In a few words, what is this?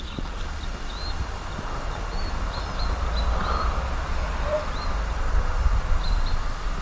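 bird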